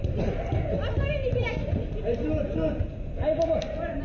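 Five-a-side football in play: scattered sharp knocks of the ball being kicked and running footsteps, with players' shouts and calls over a steady background hum.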